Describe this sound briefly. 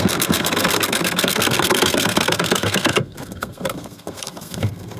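Hand ratchet turning a 14 mm socket on a seatbelt mounting bolt, giving two long runs of rapid, even clicking.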